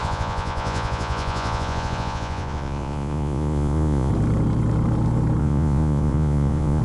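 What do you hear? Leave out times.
A few clicks.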